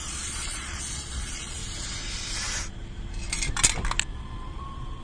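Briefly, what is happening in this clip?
Aerosol silicone spray lubricant hissing out through its straw nozzle onto a car door's power-window rubber weatherstrip, in several spurts.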